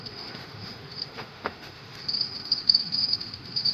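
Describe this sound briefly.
An insect trilling at a high, steady pitch.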